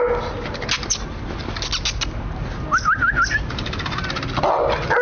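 Outdoor ambience with a steady low rumble, a few sharp clicks or rattles in the first half, and a quick run of rising chirps about three seconds in.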